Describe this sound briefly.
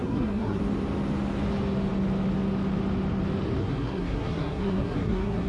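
Jet ski engine running steadily at high speed, a constant drone holding nearly one pitch, over the rush of water along the hull.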